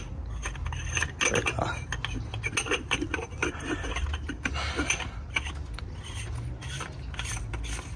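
Scattered metal clicks and scraping as an oil catch can is handled and fitted back onto its mount in an engine bay.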